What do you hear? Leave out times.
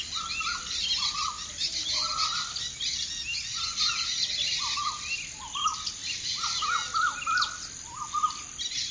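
Birds chirping and calling: one bird repeats short chirps in quick runs over many fainter, higher chirps from other birds.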